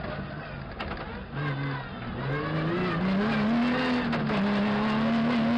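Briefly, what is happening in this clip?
Rally car engine at full throttle, heard from the cockpit, its note climbing and dropping as the car accelerates, shifts and lifts along a dirt stage. Sharp knocks and clatter from the rough track are heard now and then.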